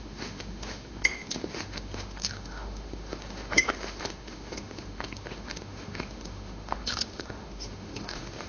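Close-miked chewing and crunching of Caesar salad, with a few sharp clicks scattered through it.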